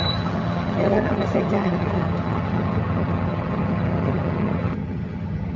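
Steady electrical hum of an induction cooktop, with one short high beep just after the start, like the hob's control panel being pressed. A brief bit of a woman's voice comes in about a second in.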